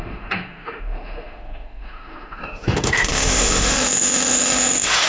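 About two and a half seconds in, a Milwaukee cordless demolition hammer starts up and runs steadily, its chisel hammering rapidly into the old concrete porch floor.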